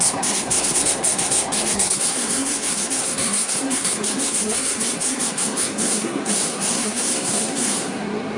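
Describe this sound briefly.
Compressed-air paint spray gun hissing as it sprays paint onto a cast-iron jack body.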